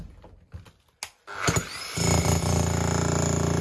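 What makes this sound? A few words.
hammer drill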